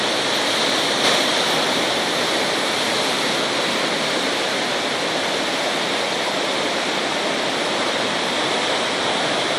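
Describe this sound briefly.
Sea surf washing steadily toward the shore.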